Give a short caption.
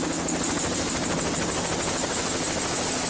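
Helicopter running close by with its rotor turning: a loud rush of noise with a high turbine whine.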